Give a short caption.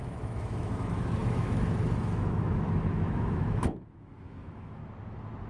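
Hyundai Elantra's 1.8-litre DOHC 16-valve inline-four idling steadily.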